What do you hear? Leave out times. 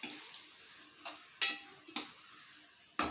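Steel spoon scraping and knocking against a non-stick pan while stirring a thin, watery curry gravy, with the liquid sloshing: about half a dozen sharp clinks.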